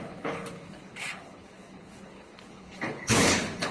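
Knocks and thuds of a motorcycle being rolled off a truck bed onto a metal loading ramp, with one loud thump about three seconds in.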